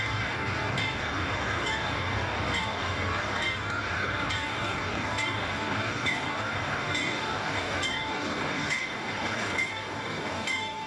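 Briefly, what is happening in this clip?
Diesel freight locomotives approaching and passing close by, engines running.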